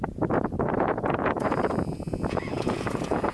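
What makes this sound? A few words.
diesel engine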